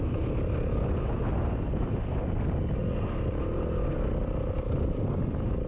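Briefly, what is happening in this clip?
Yamaha WR250F four-stroke single-cylinder dirt bike engine running while under way, its note changing with the throttle.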